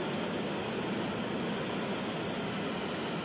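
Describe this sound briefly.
Steady, unbroken roar of the KSLV-II (Nuri) third-stage 7-tonne-class liquid-oxygen/kerosene rocket engine in a long static firing, a loud rushing noise that does not let up.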